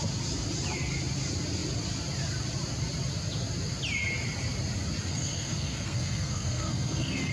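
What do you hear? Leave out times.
Tropical forest ambience: a steady high insect drone.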